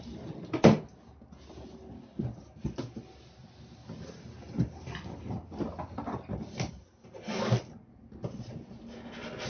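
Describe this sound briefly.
Large cardboard shipping box being handled on a wooden desk: irregular scraping, rubbing and rustling as it is slid, turned over and opened.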